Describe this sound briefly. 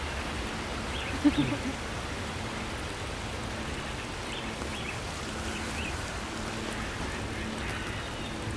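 Park ambience: a fountain's water trickling steadily into a pond, with small birds chirping now and then.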